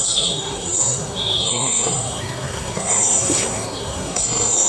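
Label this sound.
bird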